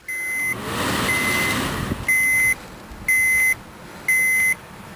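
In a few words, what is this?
car engine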